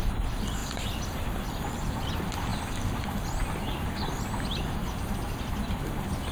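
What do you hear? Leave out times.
Arabian mare walking under saddle on soft arena dirt: faint hoofbeats over a low steady rumble.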